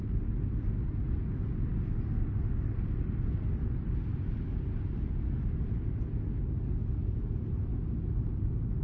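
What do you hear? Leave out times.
Loud, steady low rumble of a jet airliner's engines and rushing air heard inside the passenger cabin, with the plane on its landing approach and flaps extended.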